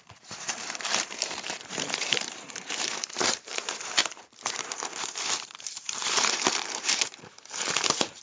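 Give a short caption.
Paper packaging being opened.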